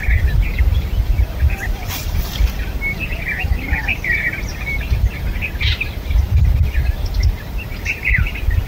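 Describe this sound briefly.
Many small birds chirping and calling in short, scattered notes, over a low, gusting rumble of wind on the microphone.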